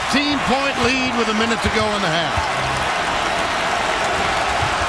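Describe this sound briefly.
A basketball being dribbled on a hardwood court amid the steady noise of a large arena crowd.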